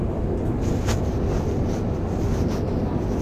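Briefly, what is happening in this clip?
Steady low rumble of a passenger train running, heard from inside the carriage.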